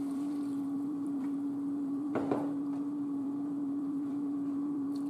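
Water poured from a measuring cup into a saucepan of dirty rice mix and browned ground beef, with a short knock about two and a half seconds in, over a steady hum.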